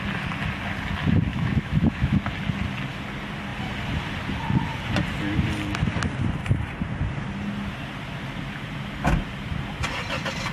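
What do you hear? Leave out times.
A hydraulic excavator's diesel engine running steadily while it tears into an old wood-frame house.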